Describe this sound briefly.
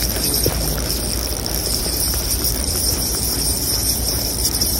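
Spinning reel buzzing steadily as a hooked trout is played and brought to the landing net.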